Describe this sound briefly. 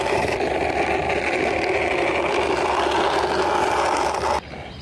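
Plastic toy bus pushed by hand along a concrete wall top.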